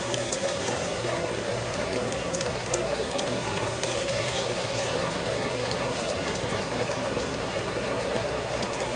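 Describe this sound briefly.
Cornstarch-coated chicken wings deep-frying in a pot of hot oil: steady sizzling and bubbling with small crackles and a steady hum underneath.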